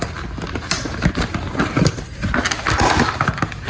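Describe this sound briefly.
Tools and their packaging being handled: scattered clicks and light knocks with rustling.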